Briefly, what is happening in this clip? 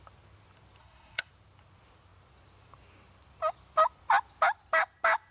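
Wild turkey yelping.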